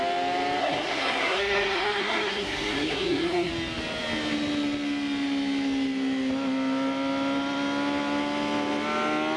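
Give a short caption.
Yamaha R6's inline-four engine at racing speed, heard from on board.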